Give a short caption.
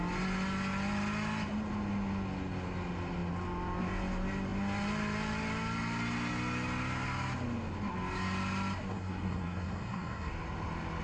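Nissan S13's SR20DET turbocharged four-cylinder engine driven hard on a race circuit, its note rising and falling repeatedly as the car accelerates and slows.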